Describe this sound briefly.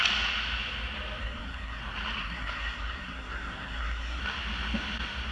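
Ice hockey play.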